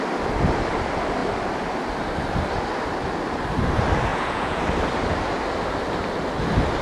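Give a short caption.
River water rushing steadily over a shallow rocky riffle, an even hiss of running water, with wind buffeting the microphone now and then in low puffs.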